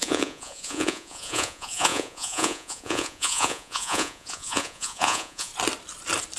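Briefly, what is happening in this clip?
A person biting and chewing hard ice cubes.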